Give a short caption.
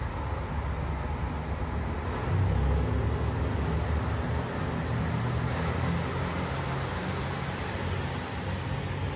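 JR Shikoku 2700 series diesel multiple unit pulling out of the station and passing close by, its diesel engines running under load as it sets off.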